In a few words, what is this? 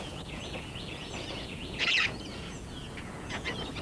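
parrot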